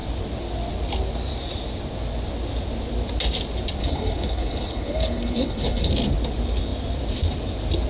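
Plastic and metal parts of a bent laptop's casing clicking and rattling as it is prised apart by hand, with one sharp snap about a third of the way in.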